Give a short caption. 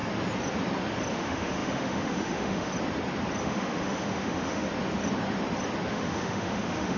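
Outdoor ambience over a steady hiss.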